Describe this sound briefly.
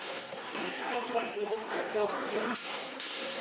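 Indistinct voices echoing in a large hall, cut by a few sharp clashes of sparring blades.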